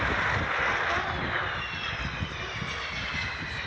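Avro Vulcan bomber's four Rolls-Royce Olympus turbojets in a low flypast: a loud rushing jet noise, with a high whine that slides down in pitch through the second half.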